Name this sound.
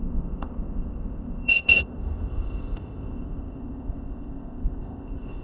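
dashcam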